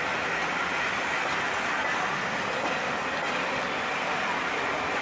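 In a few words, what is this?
train coaches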